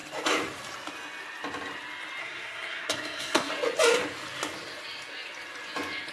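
Metal ladle scraping and knocking against the inside of an aluminium pressure-cooker pot as mutton is stirred through frying masala. The scrapes come irregularly, the loudest about three and a half seconds in, over a steady sizzle.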